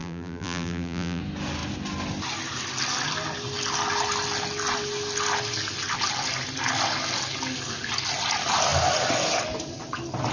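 Tap water running into a steel bowl of poha (flattened rice) in a kitchen sink while a hand swishes the grains to rinse them. The water starts about two and a half seconds in, after softer handling sounds, and briefly drops near the end.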